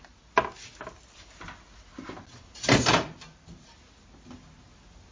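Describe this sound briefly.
Plastic drawers and shelves of a new Iris Ohyama refrigerator being handled.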